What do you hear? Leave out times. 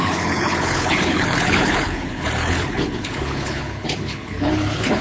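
Preet 955 tractor's diesel engine working hard under load, pulling a loaded trailer up a mound of loose soil.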